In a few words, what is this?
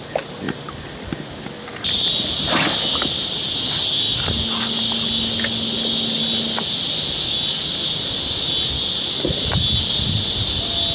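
insects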